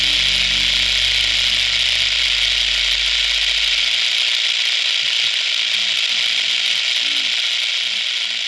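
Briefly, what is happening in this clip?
Rattlesnake's tail rattle buzzing in one steady, continuous hiss-like buzz, the snake's warning signal.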